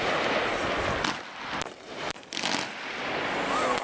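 Aerial fireworks bursting: sharp bangs about a second in and a little after two seconds, then a quick run of several near the end, over a continuous hiss and crackle from the bursting shells.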